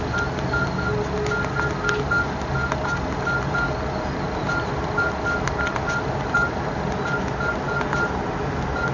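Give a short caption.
Samsung Comeback phone's key tones as a message is typed on its QWERTY keyboard.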